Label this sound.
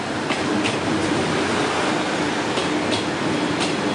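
diesel train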